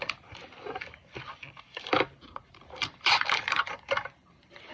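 Paper wrapper crinkling and tearing as it is unwrapped by hand, in irregular crackles and rustles, with a sharp crack about two seconds in and the densest crinkling a second later.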